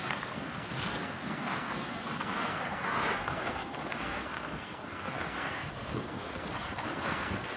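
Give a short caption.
Wind buffeting the microphone of a camera moving downhill, mixed with the hiss and scrape of snowboard edges sliding over packed snow.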